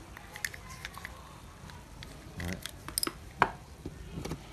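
Scattered light clicks and taps from a small graphite spinning fishing reel being handled, the sharpest about three and a half seconds in.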